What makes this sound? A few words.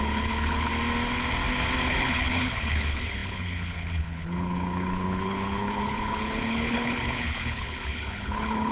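car engine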